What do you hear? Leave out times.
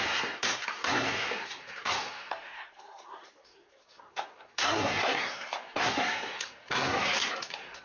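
Rifle shots at a shooting range, with a dozen or more loud reports from several guns coming at irregular intervals. Some come in quick runs, and each has an echoing, ringing tail.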